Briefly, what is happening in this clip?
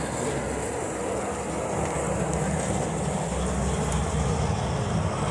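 Standard Gauge tinplate model of a Camelback steam locomotive running on three-rail track: a steady whir of its motor and gearing with the wheels rattling and clicking over the rails.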